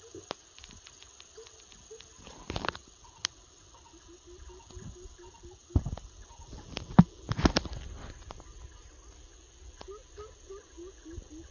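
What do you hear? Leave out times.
Coucal (bubut) calling.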